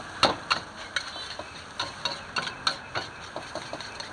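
Metal spatula scraping and clinking against a wok as fried rice is stir-fried, in irregular strokes every few tenths of a second, the loudest about half a second in.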